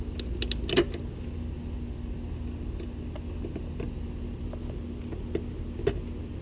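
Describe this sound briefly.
Scattered small metal clicks and scrapes of a thin blade prying at the retaining clip on a zero-turn mower deck spindle.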